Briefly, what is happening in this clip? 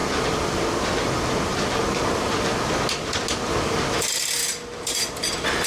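Steam-powered sawmill at work: the circular head saw whines as it cuts a log on the carriage, its pitch sagging and recovering under load. Sharp clanks from the carriage and setworks come now and then.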